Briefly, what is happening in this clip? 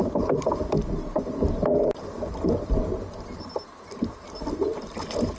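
Water sloshing and slapping against a fishing kayak's hull in irregular surges, with scattered knocks.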